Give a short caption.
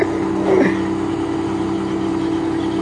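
Truck-mounted borewell drilling rig's engine running at a steady hum.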